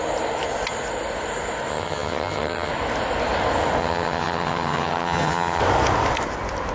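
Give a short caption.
An East Coast InterCity 225 electric express, Mk4 coaches behind a driving van trailer, passing at speed on overhead-wired main line. Its wheels and air rush build to a loud steady pass.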